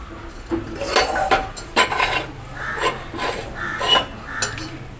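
A steel spoon tapping and clinking against a small steel pan holding dry ragi flour: a handful of light, separate clinks spread through.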